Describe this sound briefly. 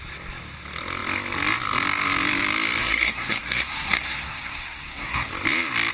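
Dirt bike engine being ridden hard around a motocross track, heard from the bike itself: the revs climb and fall again and again through the gears and corners, with two brief sudden drops in level.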